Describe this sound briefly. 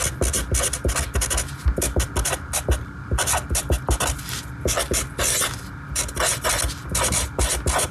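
Marker writing on a sheet of loose-leaf notebook paper: quick scratchy strokes coming in bursts, with short pauses between them.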